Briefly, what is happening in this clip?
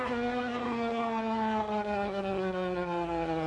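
Yamaha R6 inline-four with an Akrapovic full exhaust system running under load, its pitch mostly holding steady. The pitch drops suddenly a couple of times.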